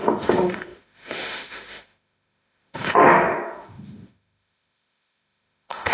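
A girl's short frustrated grunts and huffs, several separate ones, the loudest a little over two and a half seconds in.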